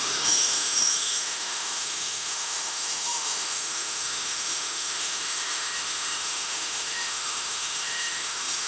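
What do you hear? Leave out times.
Large band sawmill running and ripping a log, a steady loud sawing noise of the blade in the wood.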